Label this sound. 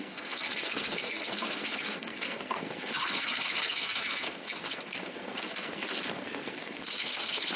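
saw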